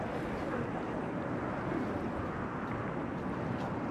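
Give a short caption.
Steady outdoor ambience: wind on the microphone and a distant crowd murmuring, with no single distinct event.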